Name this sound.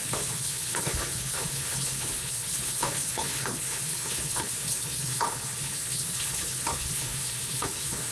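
frying pan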